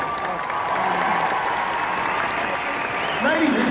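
A large arena crowd applauding, a dense even clapping, with an announcer's voice over the public-address system coming in near the end.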